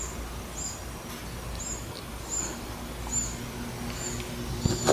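A small bird calling, a short high chirp repeated steadily about every second, over a faint steady hum. About five seconds in, a single sharp knock.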